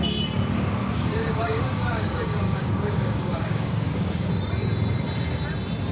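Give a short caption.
Busy street ambience: indistinct voices of people talking mixed with a steady rumble of passing traffic.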